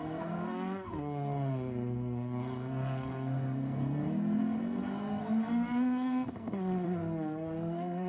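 Peugeot 306 rally car engine revving hard through a stage, loud. Its pitch drops sharply about a second in, climbs again, and drops sharply once more about six seconds in.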